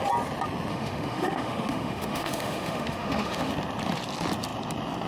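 Crinkling and clicking of a foil-bubble insulated pot cozy and a metal cooking pot being handled as the pot is set into the cozy: a run of sharp crackles and taps, the loudest under half a second in, over a steady rushing noise.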